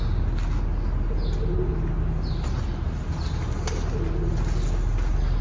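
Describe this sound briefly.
Birds calling inside a large shed.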